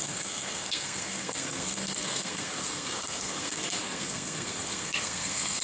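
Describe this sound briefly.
Corn vadai frying in hot oil in a kadai.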